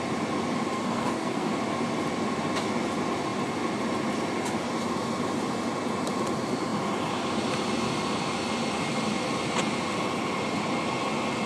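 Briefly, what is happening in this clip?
Cabin noise inside a Boeing 747-436 taxiing, its Rolls-Royce RB211-524H engines at idle: a steady rushing hum with a constant whine, and a few faint clicks and rattles from the cabin.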